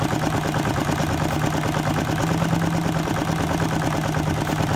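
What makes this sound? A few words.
stationary engine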